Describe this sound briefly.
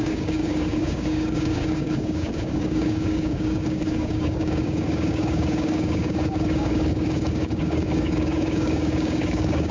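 Outrigger fishing boat's engine running steadily, a constant drone.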